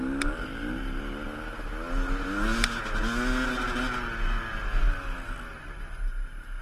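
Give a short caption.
Dirt bike engines running on a trail ride, the pitch rising and falling with the throttle, most strongly in two stretches of revving, over a steady low rumble.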